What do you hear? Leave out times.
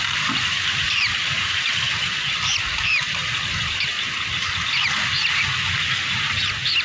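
Bittern chicks begging in the nest.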